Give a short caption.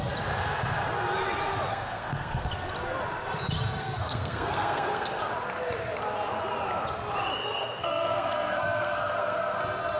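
Volleyball being struck and landing several times with sharp slaps, amid players' shouted calls echoing in a large gymnasium.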